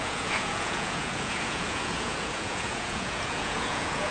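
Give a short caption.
Steady hiss of heavy typhoon rain and wind.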